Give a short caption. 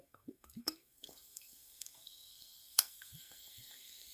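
Glass soda bottle's cap pried off: a few sharp clicks.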